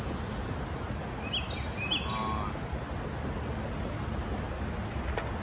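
Steady low outdoor background rumble, with a bird giving short rising chirps in two pairs, about one and a half seconds in and again near the end.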